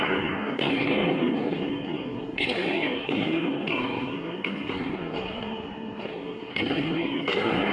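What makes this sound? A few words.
table tennis ball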